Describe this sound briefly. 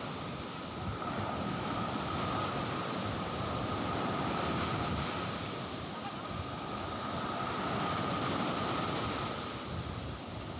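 Surf breaking on a sandy beach.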